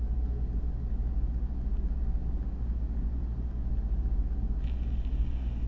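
A steady low rumble with no words, and a brief higher-pitched buzzy tone lasting about a second near the end.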